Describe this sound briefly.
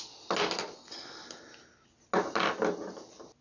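Tools and small plastic parts being handled and set down on a wooden workbench: two clusters of clattering clicks with some rustling.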